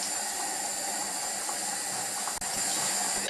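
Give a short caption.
A pot of split-pea stew simmering on the stove, a steady soft bubbling hiss.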